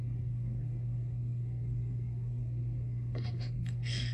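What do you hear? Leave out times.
Steady low hum of room or recording background noise.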